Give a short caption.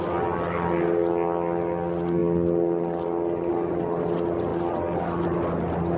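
Steady engine drone made of several held tones, over a rushing noise of wind and choppy water.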